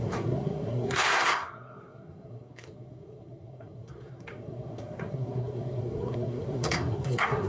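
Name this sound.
cordless drill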